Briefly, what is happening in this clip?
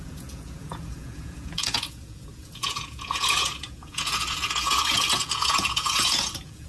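Kitchen handling sounds.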